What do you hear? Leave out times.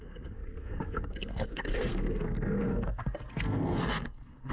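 Sea water splashing and slopping around a camera held at the surface in choppy water, with a boat's engine running low as the boat comes alongside the diver.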